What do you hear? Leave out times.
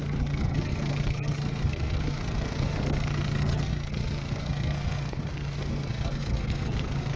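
ATV engine running steadily under load while towing a dirt bike on a strap, with wind and trail noise while moving.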